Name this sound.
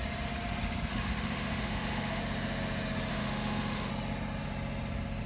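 truck engine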